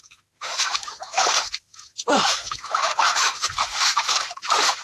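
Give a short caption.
Muddy water splashing and sloshing in the flooded bottom of a wooden boat as hands grope through it for fish, in irregular bursts.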